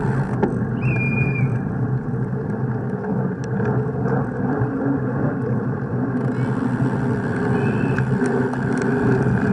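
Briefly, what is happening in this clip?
Steady rumble and rattle of a mountain bike rolling along town streets, picked up by a camera mounted on the bike, with a few short faint squeaks.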